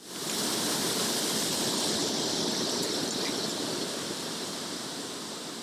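Steady rush of falling water, like a waterfall, starting suddenly and slowly getting quieter.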